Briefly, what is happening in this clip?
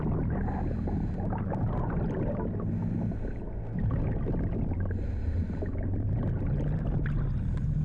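Steady low engine drone of a canal motorboat passing close by, carrying on as the camera goes underwater.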